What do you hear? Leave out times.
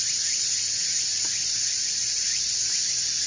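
A chorus of summer cicadas making a dense, steady, high-pitched drone.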